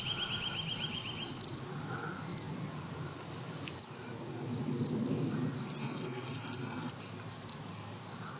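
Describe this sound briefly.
Cricket stridulating in a continuous high-pitched pulsing trill.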